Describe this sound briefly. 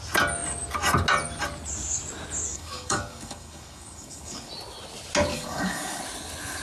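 Socket ratchet clicking on the front brake caliper bolts, among scattered metallic clinks and knocks as the caliper and brake pads are handled.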